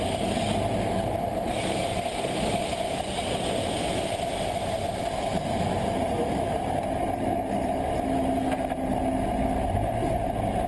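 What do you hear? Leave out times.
Steady road and wind noise from a bike-mounted camera during a ride through city traffic, with the low hum of nearby car and truck engines rising and falling.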